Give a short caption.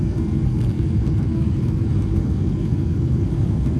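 Steady loud rumble of a Boeing 777-300ER heard from inside the cabin: the GE90 engines and the airflow around the fuselage, even throughout with a faint steady hum.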